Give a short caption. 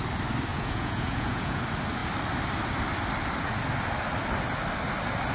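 Park fountain's tall central jet and ring of smaller jets splashing down into the basin: a steady rushing of falling water.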